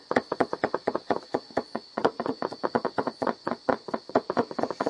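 Knife rapidly chopping onions on a cutting board, an even run of about seven strokes a second. A steady high insect drone runs behind it.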